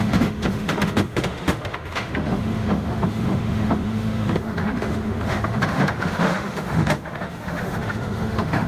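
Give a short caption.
A heavy machine's engine runs steadily under a hydraulic scrap shear cutting up an old crawler loader.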